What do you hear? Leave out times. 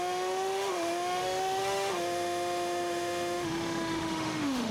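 Onboard sound of a sport motorcycle's engine at racing speed on a track. The engine note rises and falls with the throttle, stepping at gear changes, with a few brief sharp dips in revs, over a steady rush of wind.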